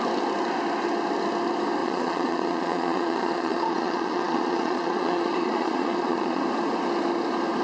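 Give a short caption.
A small engine running steadily at one even pitch, with no change in speed.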